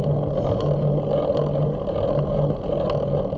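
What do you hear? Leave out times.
Bicycle rolling along a paved path, heard through a bike-mounted camera: a steady drone of tyre and wind noise, with a low hum that comes and goes and a few faint ticks.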